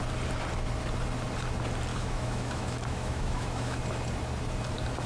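A miniature schnauzer chewing a raw broccoli floret: faint, scattered crunches and clicks.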